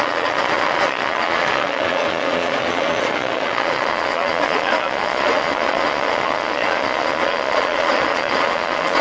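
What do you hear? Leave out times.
Inside a moving single-decker bus.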